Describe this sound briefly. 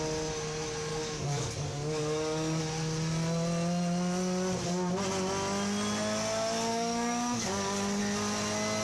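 Renault Clio Cup race car's four-cylinder engine heard from inside the cockpit, pulling up through the gears with the pitch climbing and dropping at each of three upshifts. It holds high revs.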